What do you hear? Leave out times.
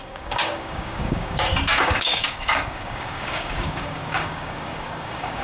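Irregular clicks, taps and rustling from hands handling wires and small metal parts and tools while wiring a car's engine bay, in two busier clusters.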